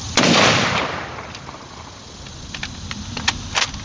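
A single rifle shot from an M1903 Springfield firing a .30-06 round: one sharp, loud crack with a short echoing tail. A few sharp clicks follow near the end.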